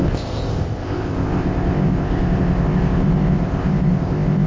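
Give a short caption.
A big truck's engine running steadily at low speed, heard from inside the cab.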